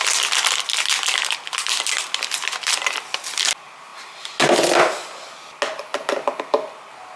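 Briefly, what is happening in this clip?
Food-prep handling sounds: a metal spoon tapping and scraping in a glass dessert cup of yogurt.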